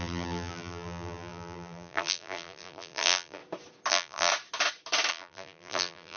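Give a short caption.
A shop vacuum runs with a steady hum.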